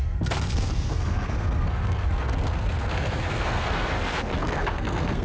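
The rumble of a rock-blasting explosion on a mountainside, carrying on deep and steady after the initial blast as the shattered rock and dust are thrown down the slope.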